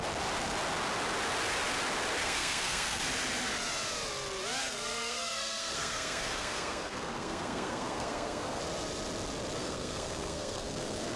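Racing quadcopter's Cobra 2204 2300 kV brushless motors spinning DAL 4x4.5 three-blade props: a steady rush of prop wash with a motor whine that dips and rises in pitch with the throttle about four seconds in, and wavers again near the end.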